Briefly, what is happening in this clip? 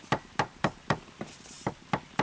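Cleaver chopping red chillies on a thick round wooden chopping block.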